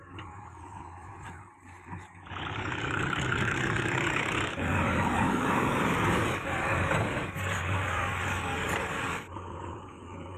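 JCB 3DX backhoe loader's diesel engine running under load, a steady low drone with a rough, noisy top. It gets louder and fuller about two and a half seconds in and changes abruptly again near the end.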